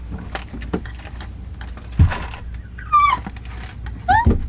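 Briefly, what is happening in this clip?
A woman laughing hard.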